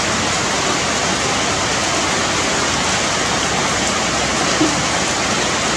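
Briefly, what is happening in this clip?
Steady rain falling on dense broadleaf tree foliage: an even, unbroken hiss, with a few louder drop hits now and then.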